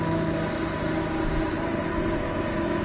Fontanna Pauckscha, Sikorskiego, Gorzów Wielkopolski, Polska - Dry Paucksch Fountain
Sound captured from the bottom of the dry fountain near cathedral. Some construction noises in the background...
województwo lubuskie, Polska, 23 April 2020